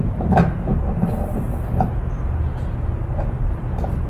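Plastic magnetic wands being pushed across a wooden tabletop: faint handling and rubbing with two light knocks, about half a second in and about two seconds in, over a low room hum.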